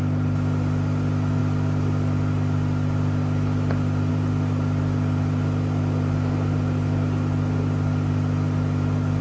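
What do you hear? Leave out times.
A steady low hum of several fixed tones over a faint hiss.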